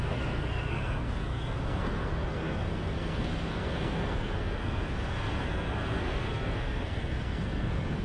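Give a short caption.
Steady wind rush on the microphone mixed with a motorbike's engine and tyre noise while riding along a town road, with other traffic around. The noise is dense and low and stays even, without any sharp events.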